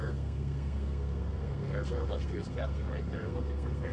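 Steady low drone of a fishing boat's engines under way, heard on the bridge, with indistinct voices over it from about halfway through.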